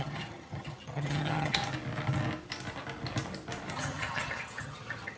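Liquid celadon glaze poured from a ceramic scoop into an unfired clay sink basin: a soft, uneven pouring and splashing.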